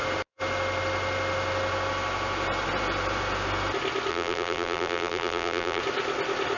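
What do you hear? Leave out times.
Ford car engine idling as it warms up from cold, heard close up under the open bonnet on a 10W40 flush oil fill that can be heard moving around the engine.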